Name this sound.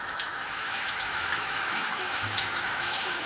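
shower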